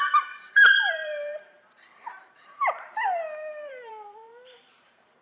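A dog yips sharply twice, then whines in long cries that fall in pitch.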